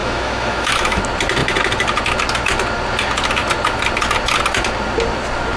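Computer keyboard typing: faint, irregular keystrokes, starting about a second in and running in quick clusters until near the end.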